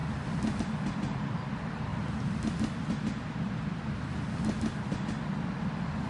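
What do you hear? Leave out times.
Steady low rumble of a running vehicle, with faint irregular clicks over it.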